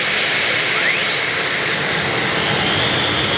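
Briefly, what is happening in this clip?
Modified pulling tractor's engines running loud and steady.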